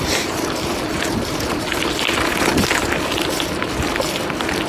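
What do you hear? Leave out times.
Bicycle riding on asphalt.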